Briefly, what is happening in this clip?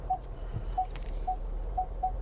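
Ford Super Duty pickup's reverse parking-sensor beeps as the truck backs toward the trailer.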